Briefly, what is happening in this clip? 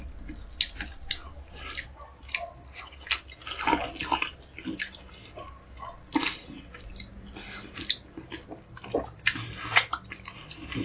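Close-miked hand eating: chewing with many sharp, irregular wet clicks, and the squish of fingers pulling apart a whole cooked fish in egusi soup.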